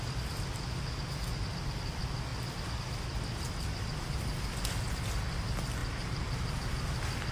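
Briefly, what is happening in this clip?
Steady outdoor background noise: a low rumble under a thin, steady high drone.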